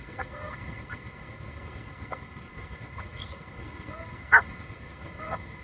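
Caged teetar (francolin) giving scattered short, faint chirping calls, with one sharp, much louder call about four seconds in.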